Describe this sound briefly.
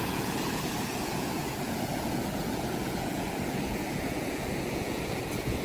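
Surf breaking and washing up on a sandy beach, a steady rushing noise, with wind gusting on the microphone.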